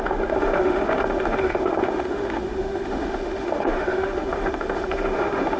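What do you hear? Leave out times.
Loaded touring bicycle rolling slowly over rough asphalt, heard from a camera mounted on the bike.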